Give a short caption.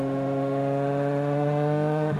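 Yamaha MT-09's inline three-cylinder engine through an Akrapovic titanium Racing Line exhaust, on the move.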